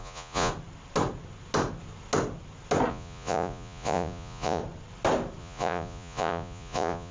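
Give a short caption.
Hammer blows on a wooden wall cabinet.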